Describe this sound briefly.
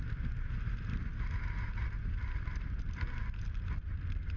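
Kawasaki Z750's inline-four engine running under way, its revs climbing and dropping several times as the motorcycle accelerates and slows.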